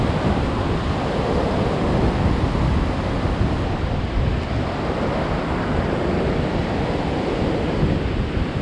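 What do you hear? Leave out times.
Ocean surf breaking and washing up a pebble beach in a steady rush, with wind buffeting the microphone.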